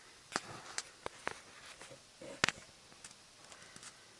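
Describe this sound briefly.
Scattered clicks and taps.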